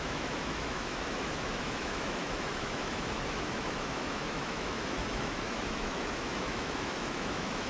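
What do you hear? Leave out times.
Steady, even rush of cascading water, with a couple of faint knocks.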